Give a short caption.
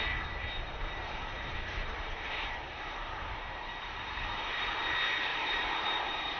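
Airbus A330-300 airliner's General Electric CF6 turbofan engines running at low taxi power as the jet rolls slowly past after landing. A steady high whine sits over a dense, rumbling jet noise.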